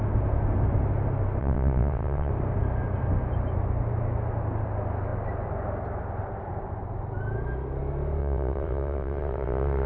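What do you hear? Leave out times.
Yamaha NMAX scooter's single-cylinder engine and CVT running under way, with steady road and wind noise.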